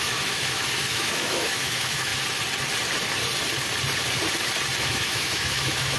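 Food sizzling steadily in a frying pan on a wood-burning tent stove.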